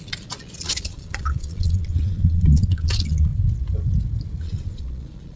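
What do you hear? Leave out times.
Water dripping and lapping at a small wooden outrigger boat, with scattered small clicks.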